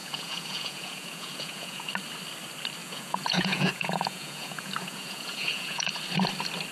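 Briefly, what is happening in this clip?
Water splashing and sloshing in short, irregular bursts around a swimmer paddling.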